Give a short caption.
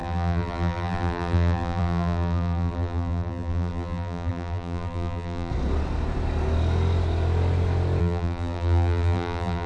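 Motor scooter engine running under way, its pitch rising and falling again and again as the throttle is opened and eased off.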